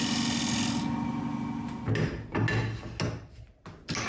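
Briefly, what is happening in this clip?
Wood lathe running with a steady motor hum while a hand-held turning tool cuts a spinning maple-and-epoxy resin blank.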